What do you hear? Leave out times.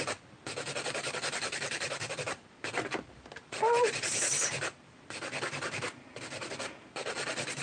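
Acrylic stiletto nails being hand-filed with a crescent nail file: runs of quick rasping strokes broken by short pauses.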